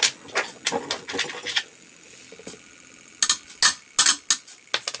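Handling noise: a run of sharp clicks and knocks from hard objects being moved and set down, with no grinder motor running. The knocks come in two clusters, a handful in the first two seconds and louder ones from about three and a half to five seconds in.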